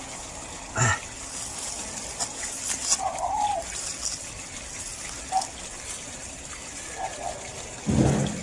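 Soft knocks, scraping and crumbling of dry soil and clods as gloved hands pack earth around a freshly planted seedling. A few faint short calls sound in the background, and a brief louder low sound comes near the end.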